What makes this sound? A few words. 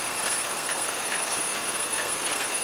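ticking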